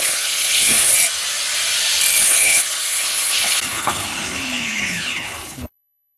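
Angle grinder with an abrasive disc grinding the steel edge of a curved knife blade, in strokes that swell and ease. Just under four seconds in it is switched off and its whine falls in pitch as the disc spins down, until the sound cuts off abruptly at about six seconds.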